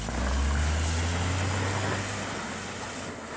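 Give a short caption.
Honda Fit 4WD's engine running under load as the car plows through deep snow, with its tyres churning snow.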